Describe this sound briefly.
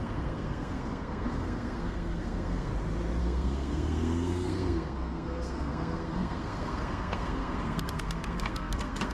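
Road traffic noise with wind rumbling on the microphone of a camera on a moving bike.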